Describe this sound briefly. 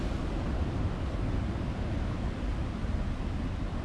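Heavy surf from a cyclone swell, breaking continuously as a dense, steady wash of noise, with wind rumbling on the microphone.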